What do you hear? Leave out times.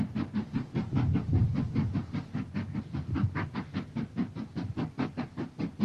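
LMS Stanier Black Five 4-6-0 steam locomotive No. 5407 working a passenger train, its exhaust chuffing in a rapid, even beat.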